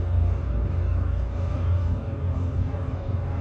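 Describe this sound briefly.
Dover Impulse hydraulic elevator.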